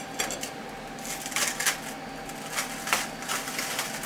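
Hands working a freshly printed plastic part on a 3D printer bed, making irregular clicks, taps and scrapes of plastic several times a second. A steady low hum runs underneath.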